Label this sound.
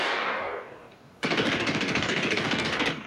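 machine gun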